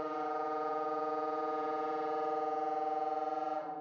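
Solo bassoon holding one long, steady low note, which stops shortly before the end and leaves the hall's reverberation ringing.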